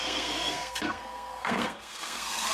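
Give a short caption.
Hand-held tube suction pump drawing the water out of a toilet bowl and emptying it into a bucket, stroke after stroke.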